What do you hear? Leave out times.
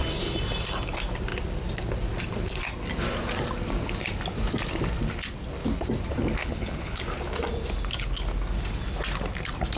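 Close-miked eating with the hands: chewing and mouth sounds, dotted with frequent sharp clicks and crunches as large fried prawns are torn apart and bitten.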